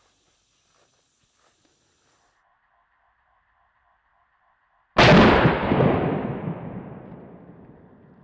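A single shot from a 28-gauge TriStar Viper G2 semi-automatic shotgun firing a Brenneke slug, about five seconds in. It is very loud and sudden, and its echo dies away over about four seconds.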